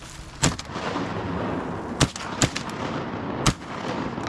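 Shotguns firing during a duck hunt: four loud shots spread over about three seconds, with ringing echo between them.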